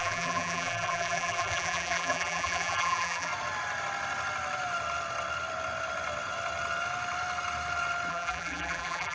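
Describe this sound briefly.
Bauer portable bandsaw running as a horizontal bandsaw, its blade cutting through a solid round 6061 aluminum billet.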